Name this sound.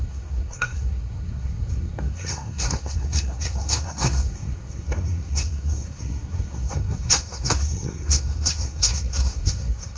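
knife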